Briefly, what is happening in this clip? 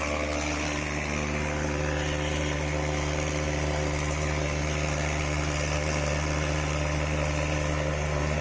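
Truck-mounted Vectorfog pulse-jet thermal fogging machine running while it sprays insecticide fog, a steady drone of even pitch.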